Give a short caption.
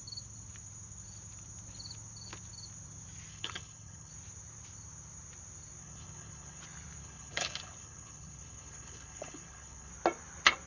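A steady, high-pitched chorus of insects chirring over a low hum.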